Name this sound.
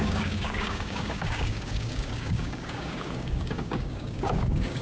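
wind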